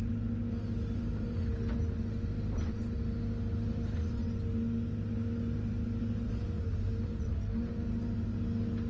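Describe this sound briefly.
Case CX210C crawler excavator's diesel engine and hydraulics running steadily under working load, heard from inside the cab: a loud, even hum that swells slightly at moments. A few faint knocks come through as the bucket digs.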